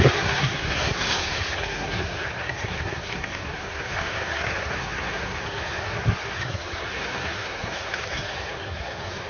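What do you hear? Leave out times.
A VAZ-2120 Nadezhda minivan's four-cylinder petrol engine and Forward Professional 139 mud tyres on a muddy dirt track.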